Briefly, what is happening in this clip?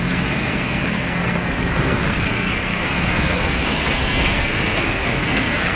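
City road traffic running steadily.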